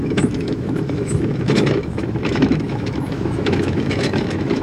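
Steady mechanical rattling and clattering, with many small clicks and knocks over a dense low rumble.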